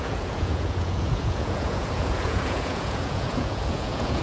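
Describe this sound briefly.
Steady wind rushing over the microphone.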